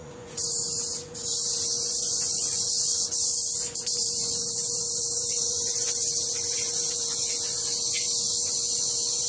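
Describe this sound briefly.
Cicada buzzing.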